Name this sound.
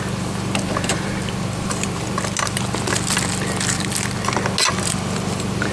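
aluminium foil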